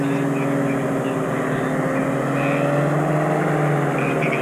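A powered parachute's propeller engine running with a steady drone, its pitch wavering slightly.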